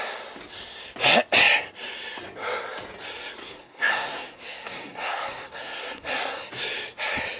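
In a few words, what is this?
breathing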